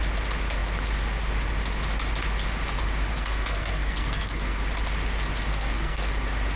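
Typing on a computer keyboard: quick, irregular keystrokes in runs with short pauses between them.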